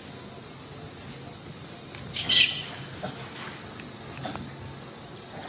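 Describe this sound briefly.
A steady, faint, high-pitched drone of an insect chorus.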